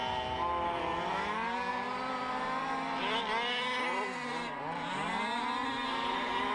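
Several 1/5-scale petrol RC racing trucks' small two-stroke engines revving up and down as they race. Their overlapping pitches rise and fall and cross one another.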